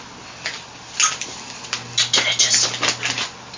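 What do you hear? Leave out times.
Plastic snack wrapper from an Umaibo corn-puff stick crinkling as it is handled, in several short bursts.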